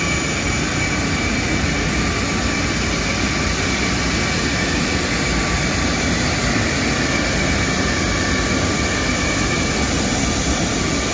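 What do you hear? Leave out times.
Antonov An-124-100's four Progress D-18T turbofan engines running at taxi power as the freighter taxis: a steady jet rush with a faint high whine over it.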